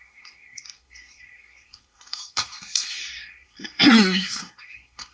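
Plastic DVD cases clicking and knocking together as they are handled and stacked, a few sharp clicks after a quiet start. About three and a half seconds in, a short falling vocal sound is the loudest thing.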